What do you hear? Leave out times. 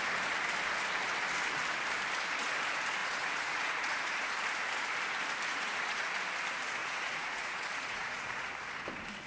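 Audience applauding in a large concert hall.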